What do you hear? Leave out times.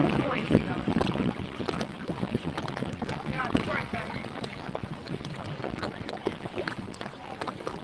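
Wind buffeting the microphone, with indistinct voices talking in the background.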